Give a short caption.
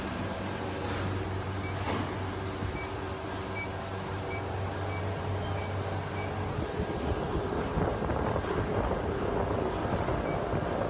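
Injection moulding machine and its take-out robot running: a steady low hum with a few sharp clicks and a row of short high beeps.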